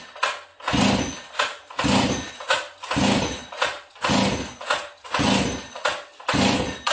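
A ported Stihl 038 Magnum chainsaw being pull-started by its recoil starter: seven rope pulls about one a second, the engine cranking over without firing. This is a hard cold start with a dry fuel system, which the builder puts down to running lean on the low-speed jet or a choke problem.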